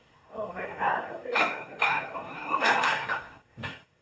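White ceramic dinner plates set down on a granite countertop: a short clatter with several sharp clinks, the loudest about one and a half, two and three seconds in, some with a brief ring.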